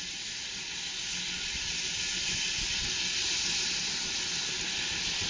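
Heavy vehicle or engine noise: a steady rushing sound over a low rumble, growing gradually louder after fading in.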